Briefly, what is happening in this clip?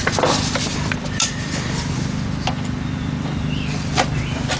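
Scattered clicks and small knocks of pliers working a hose clamp onto a return line.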